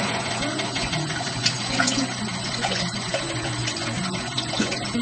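Liquid running steadily out of the concentrate line tubing of a benchtop membrane filtration unit, with the bypass valve closed so that all the pumped flow leaves through that line. A faint low hum lies under it.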